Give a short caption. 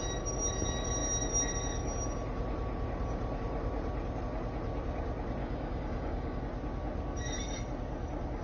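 General Motors 141 Class diesel locomotive, with its two-stroke EMD V8, running slowly past at close range.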